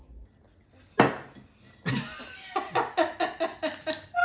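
Cutlery knocking on a plate: a single sharp clack about a second in, then a run of quick ringing taps, about four a second.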